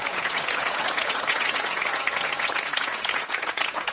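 A crowd clapping and applauding, many hands at once at a steady level.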